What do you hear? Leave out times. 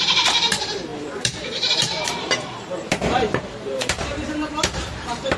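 Heavy cleaver chopping goat meat on a wooden log chopping block: repeated sharp strikes at an irregular pace. Goats bleat and people talk in the background.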